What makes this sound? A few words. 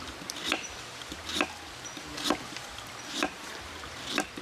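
knife chopping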